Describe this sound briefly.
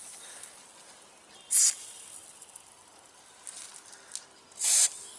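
Aerosol can of spray lithium grease hissing in four short bursts through its thin extension tube, working grease down into the joints of a door latch mechanism.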